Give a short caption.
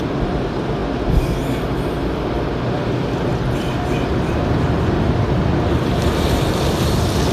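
Automatic car wash heard from inside the car's cabin.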